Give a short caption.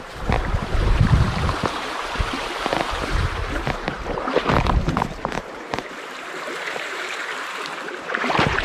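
Hiking boots splashing through a shallow river crossing over the sound of running water, the steps coming irregularly, and later footsteps on a dry dirt trail.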